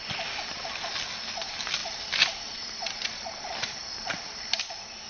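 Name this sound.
insects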